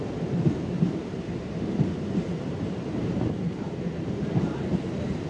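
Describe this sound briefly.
ICF Medha rake EMU local train running along the line: a steady low rumble with frequent irregular clicks and knocks of the wheels over rail joints.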